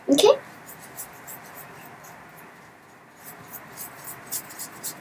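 Fine paintbrushes stroking paint onto a statue: faint, soft, scratchy brushing with scattered light ticks.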